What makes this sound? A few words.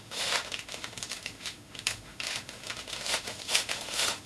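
card pack wrapper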